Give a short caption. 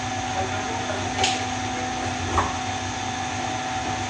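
Steady workshop machine hum with a low tone and a higher tone held throughout.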